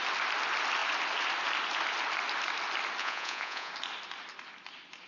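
Audience applauding, steady at first and then dying away over the last two seconds or so.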